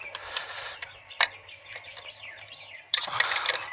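Metal hand wrenches clicking and clinking against the brake line nuts and each other on a master cylinder, with a sharp clink about one and a half seconds in and a louder burst of clattering near the end.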